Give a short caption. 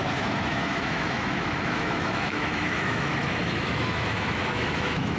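Steady road traffic noise on a busy city street.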